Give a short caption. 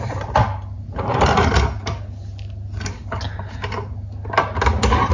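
A Lionel O scale model freight car being handled on a vinyl floor: irregular clicks, knocks and scraping of its plastic body and metal wheels and trucks as it is moved about and turned over.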